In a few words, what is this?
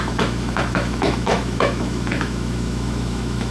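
cat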